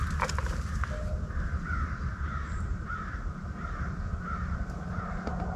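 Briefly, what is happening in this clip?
A flock of geese honking.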